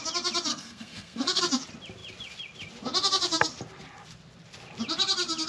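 Pygmy Kiko cross goats bleating: four wavering calls, each under a second long, spaced one to two seconds apart. This is the mother doe calling for her kid.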